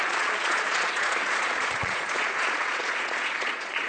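A roomful of people applauding, a steady round of clapping.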